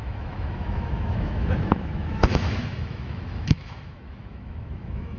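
Aerial firework shells bursting: three sharp bangs, the loudest about two seconds in, over a steady low rumble from the display.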